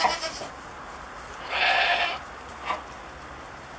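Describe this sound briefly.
Goats bleating.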